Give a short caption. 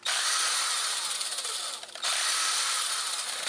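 Cordless impact driver running in bursts as it backs small screws out of a camera's plastic casing.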